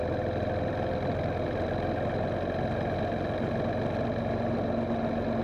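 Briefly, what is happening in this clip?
Mini bike's small engine running steadily under way.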